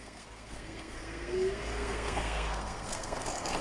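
Wind rushing over the microphone, with road rumble, while riding an iScooter iX4 electric off-road scooter. A brief rising whine comes about a second in. The rush grows louder toward the end.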